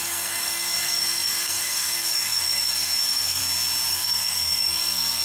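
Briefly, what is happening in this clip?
Oster Classic 76 hair clipper with a 3½ detachable blade running steadily, cutting short hair upward against the grain at the back of the neck.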